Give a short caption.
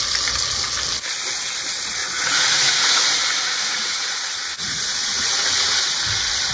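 Flour-dredged whole tilapia frying in hot oil in a frying pan.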